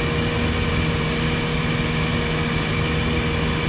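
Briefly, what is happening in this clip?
A 1961 Piper PA-22-108 Colt's four-cylinder Lycoming O-235 engine and propeller droning steadily in cruise flight, heard from inside the cabin.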